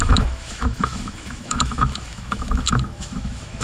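Handheld-camera handling noise and footsteps on a concrete floor: a low rumble with a scattering of irregular clicks and knocks.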